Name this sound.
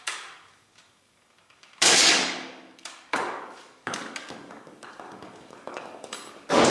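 paintball marker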